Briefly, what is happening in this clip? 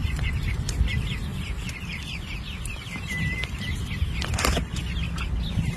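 A flock of young Crazy Cackle Zombie chickens clucking and cheeping, with many short high chirps overlapping, over a steady low rumble.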